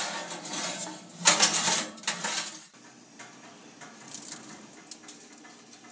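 Metal roasting pan scraping and clattering over an oven's wire rack as it is slid in, in two noisy stretches; it stops about three seconds in, leaving only faint ticks.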